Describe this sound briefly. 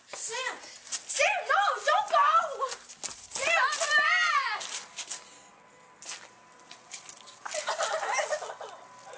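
Young people's voices, words indistinct, in several short stretches.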